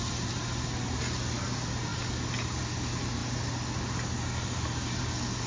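Beef slices sizzling on a tabletop Korean barbecue grill over the constant low hum of the ventilation fans, with a few faint clinks of utensils.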